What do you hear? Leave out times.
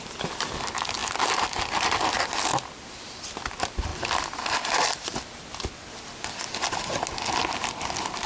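Foil-wrapped hockey card packs crinkling and rustling as a cardboard hobby box is opened and the packs are pulled out by hand.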